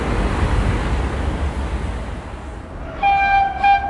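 Rushing noise of a passing train fading away, then an approaching electric train sounds its horn: one blast of about half a second around three seconds in, then a short toot just before the end.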